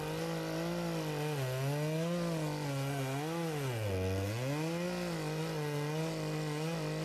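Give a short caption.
Two-stroke chainsaw running at high revs and cutting up a fallen pine tree.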